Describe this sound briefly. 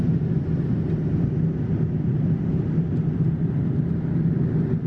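Steady, low-pitched cabin noise of a Boeing 787-9 airliner in descent: airflow and engine noise heard from inside the cabin.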